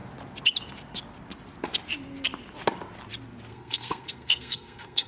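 Tennis rally on a hard court: sharp, irregular pops of the ball coming off racket strings and bouncing on the court, with sneakers shuffling and scuffing on the court surface between shots.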